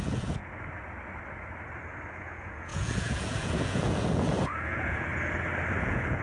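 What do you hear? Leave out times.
Wind buffeting a phone microphone held outside a moving Jeep Cherokee, over a steady rumble of road and engine noise.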